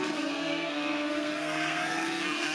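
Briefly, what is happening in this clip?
Racing motorcycle engines running on the circuit, several engine notes overlapping and rising and falling in pitch as bikes accelerate and shift.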